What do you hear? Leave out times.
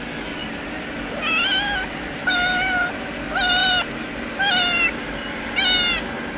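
Cat meowing repeatedly and close up.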